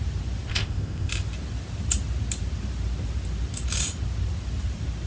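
Small LEGO plastic pieces clicking as they are handled and pressed together. There are about six light clicks over a few seconds, the loudest about four seconds in.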